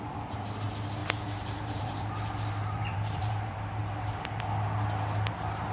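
Outdoor garden ambience: a steady low hum under scattered short, high chirps and ticks from small creatures, growing a little louder near the end.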